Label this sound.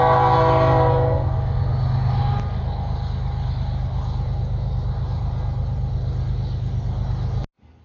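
train horn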